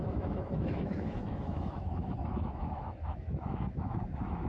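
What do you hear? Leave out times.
Illinois Central 3108 diesel locomotive pulling a short freight train slowly toward the listener, its engine running and its wheels clicking over jointed rail, with horn sounding.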